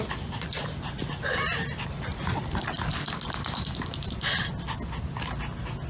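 Pomeranian giving the tail of a short rising-and-falling whine at the start, then quick, soft panting as it bounces about.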